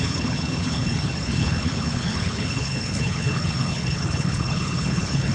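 Steady low rumble of outdoor background noise, with two thin, steady high-pitched tones running above it.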